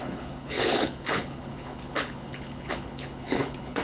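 Close-miked eating: a couple of short noisy bursts of chewing a mouthful of noodles and bean sprouts about a second in, then scattered sharp clicks of chopsticks against dishes.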